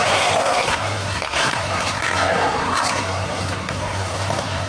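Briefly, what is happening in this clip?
Skateboard wheels rolling on concrete, with sharp clacks of the board striking the ground at intervals.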